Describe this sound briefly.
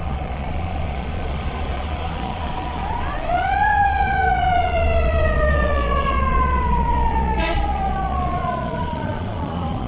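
Old cars' engines running with a steady low rumble as they pass.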